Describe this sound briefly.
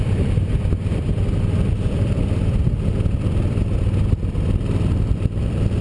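Cruiser motorcycle's engine running at a steady cruising speed, heard from the rider's seat with rushing wind.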